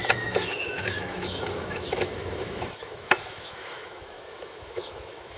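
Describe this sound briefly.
Clicks and light knocks of hands working loose the fuel shut-off valve on a Mariner 4 hp outboard.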